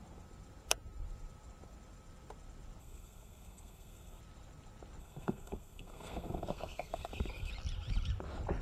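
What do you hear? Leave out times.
Handling noise from a kayak angler's baitcasting rod and gear: scattered clicks and knocks.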